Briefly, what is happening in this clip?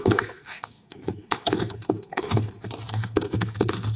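Typing on a computer keyboard. A few scattered keystrokes come first.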